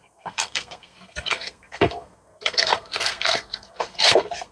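Cardboard box being pulled open by hand: a dense, irregular run of crackles and rustles as the flaps are worked apart.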